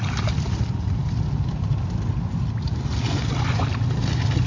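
Rustling and light clicks of movement through tall swamp grass over a steady low rumble, the rustling busier about three seconds in.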